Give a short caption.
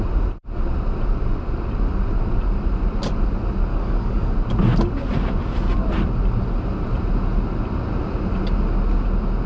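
A car driving on a snowy road: a steady low rumble of road and engine noise with tyre noise.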